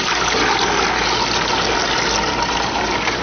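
Water from a garden hose pouring into a steel ammo can, a steady rush that slowly softens as the can fills and cuts off just before the end.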